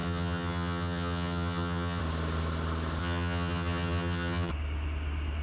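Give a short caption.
Van's RV-6A light aircraft's piston engine and propeller heard from inside the cockpit, running steadily through the landing and rollout.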